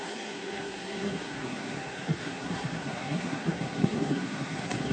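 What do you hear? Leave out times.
Mobile boat travel lift driving with a sailboat in its slings.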